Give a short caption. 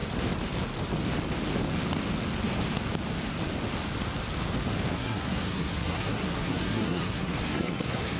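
Steady road and wind noise from a moving car, with wind buffeting the microphone.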